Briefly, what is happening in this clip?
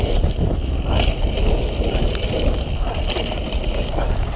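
Mountain bike ridden fast down a dirt forest trail: a steady low rush of wind on the camera microphone and tyre rumble.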